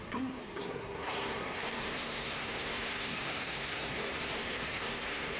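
Fresh breadcrumbs poured into hot oil in a frying pan, sizzling. The sizzle starts about half a second in and then holds steady.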